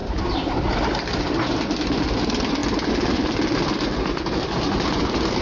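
A loft full of domestic pigeons cooing, with many calls overlapping into one steady sound.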